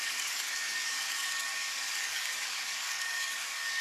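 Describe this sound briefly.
HO scale model freight cars rolling along the track: a steady rolling rattle of small metal wheels on rail, with a thin high whine that fades in and out.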